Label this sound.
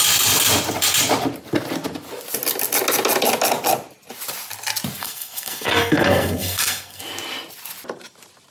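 hand tools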